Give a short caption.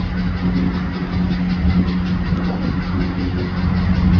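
Union Pacific diesel-electric locomotives running as they pull a freight train slowly past, a steady low engine drone.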